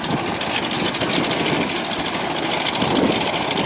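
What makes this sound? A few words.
engine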